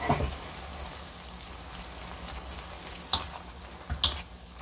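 Siraegi (dried radish greens) with anchovies simmering in a shallow rice-water broth in a pan, a steady sizzling hiss, while a spatula stirs and scrapes through it, with two sharp knocks of the spatula on the pan near the end.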